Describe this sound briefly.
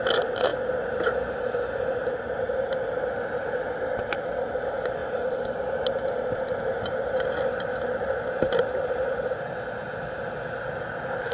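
Steady droning hum of underwater ambience picked up by a submerged camera.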